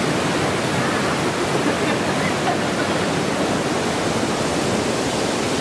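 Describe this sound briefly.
Rocky mountain stream rushing over boulders in white-water rapids: a steady rush of water with no breaks.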